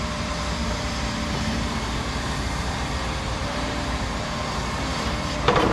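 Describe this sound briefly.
Excavator diesel engines running, a steady drone.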